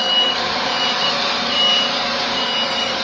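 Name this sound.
combine harvester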